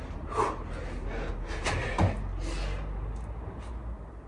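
A person doing burpees: several thuds of hands and feet landing on a floor mat, with hard breathing between them.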